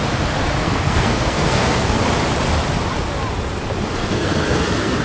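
Sea surf washing against the rocks of a stone breakwater, a steady rush of waves.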